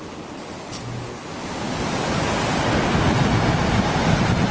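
Roar of a large Class V whitewater rapid, heard from a kayak on the water above it. It starts as a quieter hiss with a short low thump about a second in, then grows louder over the next couple of seconds and holds steady.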